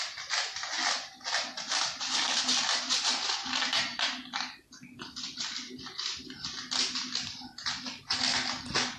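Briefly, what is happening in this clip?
Cats chewing dry kibble, dense runs of crisp crunches with short pauses between mouthfuls.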